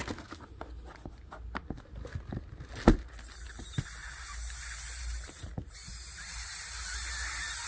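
Plastic pry bar clicking and knocking against the lid of a plastic hard case, then, about two and a half seconds in, a steady hiss of air leaking in as the vacuum-tight lid seal is pried open.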